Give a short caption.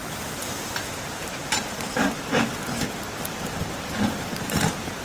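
Short-handled metal shovel scraping and clinking against a small wood stove's firebox as ashes and embers are raked out.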